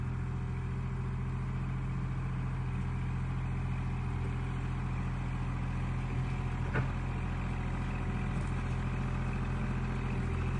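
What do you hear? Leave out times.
Kubota L2501 compact tractor's three-cylinder diesel engine running steadily as the tractor pushes clay with its front loader bucket, growing louder as it draws closer.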